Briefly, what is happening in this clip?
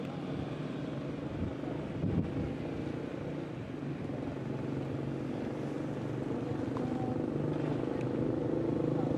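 Engines of stopped trucks and buses idling with a steady low hum.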